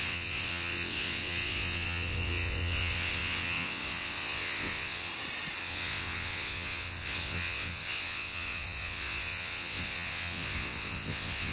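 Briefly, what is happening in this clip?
High-pressure car-wash lance spraying onto a foam-covered car: a steady, loud hiss of the jet. A faint low hum comes and goes underneath.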